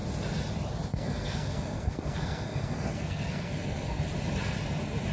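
Steady rumble of a narrow-gauge train in motion.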